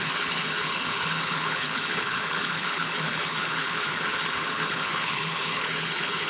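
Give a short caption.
Gas brazing torch flame hissing steadily as it heats the copper capillary tube joint for silver brazing.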